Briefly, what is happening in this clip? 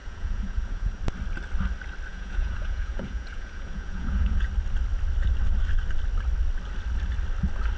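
Sea water lapping and slapping against a kayak's hull as it drifts on a light chop, with wind buffeting the microphone in an uneven low rumble.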